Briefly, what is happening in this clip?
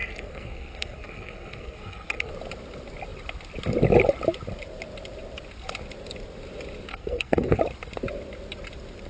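Underwater sound picked up by a snorkeler's submerged camera.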